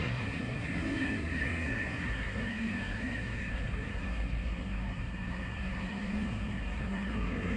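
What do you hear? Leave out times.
Kawasaki Z900's inline-four engine through a full Akrapovic exhaust, heard on board while riding. The revs climb and drop again and again with throttle and gear changes.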